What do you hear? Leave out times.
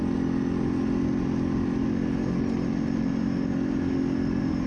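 ATV engine running steadily under way.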